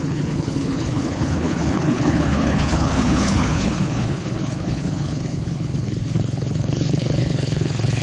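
Steady low engine hum of a motor vehicle, swelling briefly about two and a half to three and a half seconds in.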